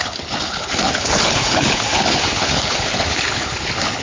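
A pair of racing buffaloes splashing through the flooded Kambla track, with a noisy rush of churned water that is loudest about one to two seconds in.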